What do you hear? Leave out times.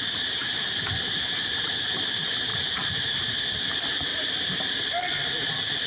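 Steady, high-pitched drone of an insect chorus, with a few faint scattered clicks.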